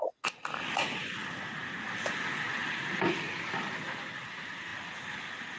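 A video-call microphone opening onto faint steady room hiss, with a few sharp clicks or knocks at about half a second, one second and three seconds in.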